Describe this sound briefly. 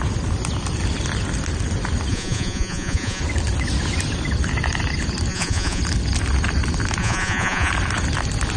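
Portable gas canister stove burning under a small frying pan of eggs and bread, with faint sizzling and scattered small clicks.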